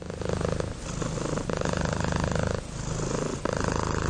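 Domestic cat purring, the buzzing purr coming in repeating cycles about a second long.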